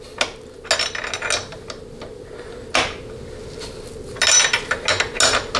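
Steel hand tools, a combination wrench and a socket on a ratchet, clinking against the lock nut and adjustment screw on a Ford C6 transmission case as the wrench is fitted to the nut. The sound is a scatter of light metallic clinks, with one sharper click about halfway through and a quick run of clinks near the end.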